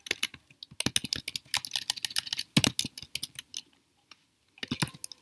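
Typing on a computer keyboard: a quick run of key clicks, a pause of about a second past the middle, then a few more keystrokes near the end.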